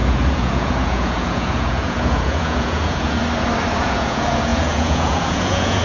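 City street traffic with a steady low engine hum.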